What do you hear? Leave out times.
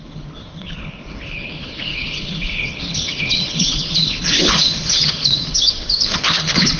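Several songbirds singing, their chirps and trills overlapping.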